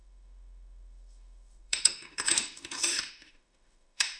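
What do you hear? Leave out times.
Parts of a Carcano rifle being reassembled by hand: the wooden stock and metal fittings click and rub against each other.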